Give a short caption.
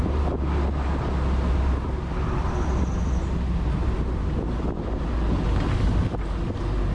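Continuous wind buffeting and road noise from an open-top Moke being driven, picked up by a camera microphone on a tall pole above the car; the low rumble dominates throughout.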